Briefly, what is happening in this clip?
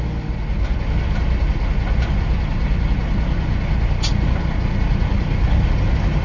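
Kenworth W900L semi truck's diesel engine running under way, its note shifting several times as the truck slows and changes gear.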